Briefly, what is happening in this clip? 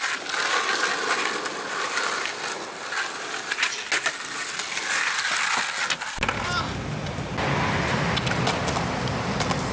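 Skateboard wheels rolling on concrete, broken by repeated sharp clacks of the board popping and landing.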